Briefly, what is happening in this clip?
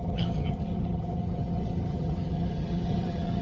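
City bus engine and drivetrain running under way, heard from inside: a steady drone over a low rumble.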